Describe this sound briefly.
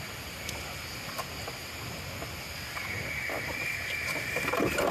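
Macaques moving about on a motorcycle.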